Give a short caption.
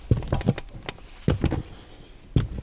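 A handful of sharp knocks and clanks as someone moves about a roof-top tent and its aluminium telescoping ladder.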